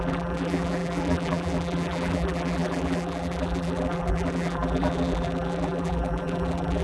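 Steady wash of ocean surf breaking on the beach, with a low rumble of wind.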